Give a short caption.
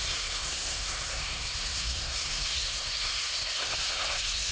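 Steady hiss of a siphon-feed sandblasting blowgun: compressed air drawing play sand up from a bucket and blasting rust and old paint off a steel spoke wheel.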